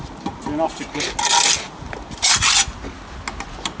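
Steel bricklayer's trowel scraping excess mortar off the face of fresh brickwork, two short scraping strokes about a second apart.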